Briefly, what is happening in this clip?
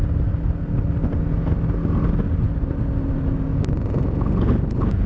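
Motorcycle engine running at road speed under a heavy rush of wind on the microphone. The engine note shifts up and down a few times as the speed changes.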